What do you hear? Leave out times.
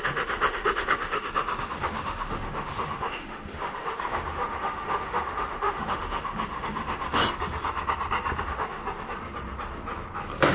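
Bernese mountain dog panting fast and steadily. Thin clicks of grooming scissors snipping the fur around its paw come through.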